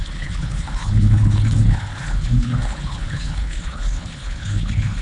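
Small fountain jet splashing and trickling into a shallow courtyard pool. A low hum comes and goes underneath, loudest about a second in.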